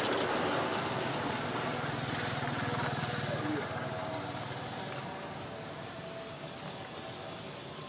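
A vehicle passing by, loudest at the start and fading away over several seconds.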